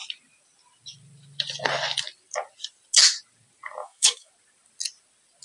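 Stiff joss paper being handled and creased by hand: a brief rustle about one and a half seconds in, then a few sharp crackles and taps, the loudest about three seconds in.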